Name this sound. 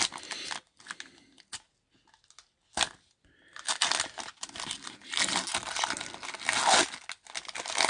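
card pack wrapper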